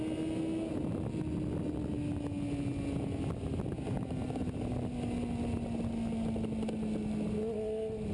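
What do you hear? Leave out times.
Sport motorcycle engine heard from the rider's seat.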